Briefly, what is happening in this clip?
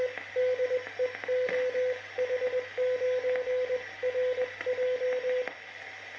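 Morse code (CW) from a communications receiver's speaker.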